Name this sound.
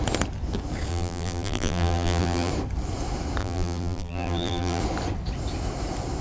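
fishing net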